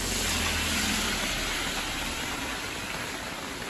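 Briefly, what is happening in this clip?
A car drives past on a rain-soaked street.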